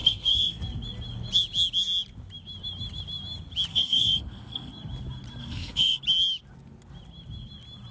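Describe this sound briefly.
A songbird singing.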